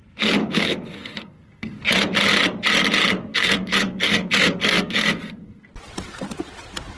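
DeWalt 20V cordless driver backing screws out of a truck's fuel filler neck. Its motor whirs in short trigger bursts: once near the start, then about three a second from about two seconds in until just before six seconds, with faint handling noise after.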